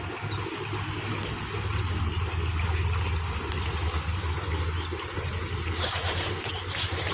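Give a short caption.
Steady rushing of water flowing along an irrigation canal.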